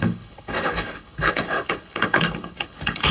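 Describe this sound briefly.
Plastic LEGO Duplo bricks clicking and knocking as they are picked up, set down on a tabletop and pressed together, in irregular clusters with short pauses.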